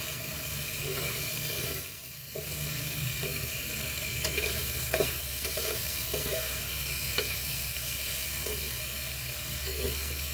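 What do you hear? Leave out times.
Chicken pieces and garlic sizzling in hot oil in a metal wok, with a metal spoon scraping and clinking against the pan as they are stirred and turned.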